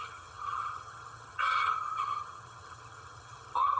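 A dog barks once, sharply, about one and a half seconds in.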